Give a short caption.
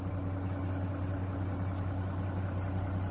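Mitsubishi Fuso Fighter dump truck's 6D17 inline-six diesel engine idling steadily, growing gradually louder.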